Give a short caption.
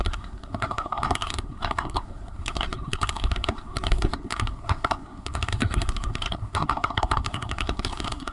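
Steady, fast typing on a 60% custom mechanical keyboard with lubed Gateron Yellow linear switches, an aluminium plate, a transparent plastic case and PBT keycaps: a continuous run of keystroke clacks.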